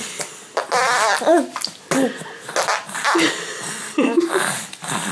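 A baby about four months old blowing raspberries: several buzzing lip trills mixed with short squealing coos.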